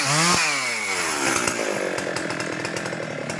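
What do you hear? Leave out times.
Husqvarna 390 XP two-stroke chainsaw felling a small teak tree.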